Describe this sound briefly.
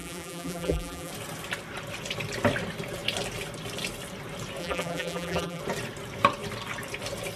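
Kitchen faucet running into a sink while potatoes and carrots are rinsed and rubbed by hand under the stream, with occasional knocks.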